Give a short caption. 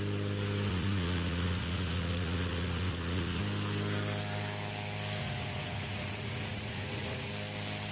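Cessna 206's six-cylinder piston engine and propeller running at steady high run-up power.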